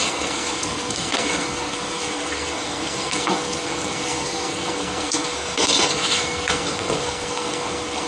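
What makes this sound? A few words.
ladle and pot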